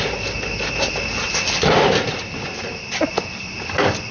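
A staged scuffle ending with a man shoved onto a metal garbage can: a loud clatter about two seconds in, then a few lighter knocks and clicks. Crickets chirp steadily throughout.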